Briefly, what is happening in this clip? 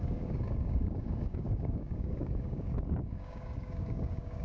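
Wind buffeting the microphone over the steady running of a Scania R490 truck, its engine powering the loader crane as the boom unfolds.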